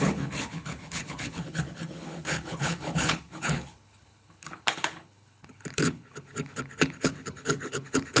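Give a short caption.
Hand saw cutting through a hardwood block in fast strokes.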